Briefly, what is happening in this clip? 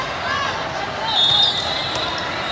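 Echoing hall din of a volleyball tournament: volleyballs bouncing and being struck, over constant indistinct chatter of players and spectators.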